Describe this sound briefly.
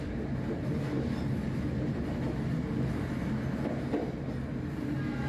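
Passenger train running on the rails with a steady rumble and clicks of the wheels over rail joints and points.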